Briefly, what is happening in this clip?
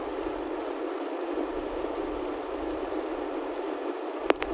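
Steady road and engine noise heard inside the cabin of a slowly moving car.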